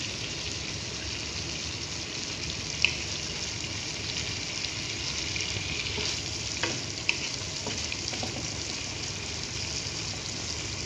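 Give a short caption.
Whole shrimp sizzling in melted butter in a wok, stirred with a wooden spatula, with a few sharp taps of the spatula against the pan.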